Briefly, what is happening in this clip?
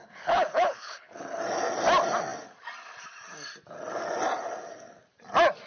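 Rottweiler barking and growling.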